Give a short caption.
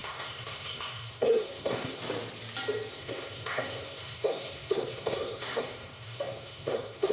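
Ingredients sizzling as they hit hot cooking oil in an aluminium pot, sautéed over a gas burner.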